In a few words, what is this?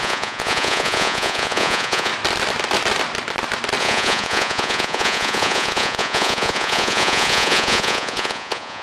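firecrackers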